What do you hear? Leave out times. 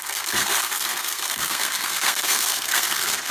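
Crinkling plastic from a saltine cracker sleeve and a plastic zipper bag as handfuls of saltine crackers are emptied into the bag, with a continuous, uneven rustle.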